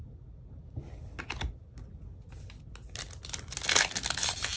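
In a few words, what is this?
card pack wrapper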